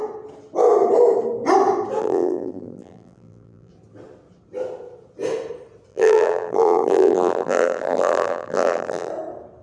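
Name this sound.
dog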